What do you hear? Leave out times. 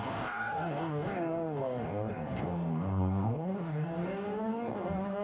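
Rally car engines at full throttle on a stage, revving hard with pitch repeatedly climbing and dropping through gear changes and braking, in several passes cut one after another.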